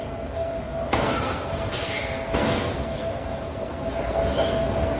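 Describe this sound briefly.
A 3.5-ton friction-belt drop forging hammer striking hot metal: about seven metallic blows at irregular spacing, several with a brief ring, over a steady hum.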